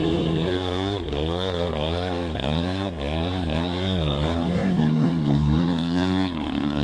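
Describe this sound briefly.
Propeller engines of radio-controlled aerobatic model airplanes flying, one hanging in a nose-up hover, their pitch rising and falling constantly as the throttle is worked.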